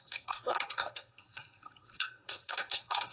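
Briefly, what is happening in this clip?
Raw eggs being beaten in a glass bowl with a metal utensil.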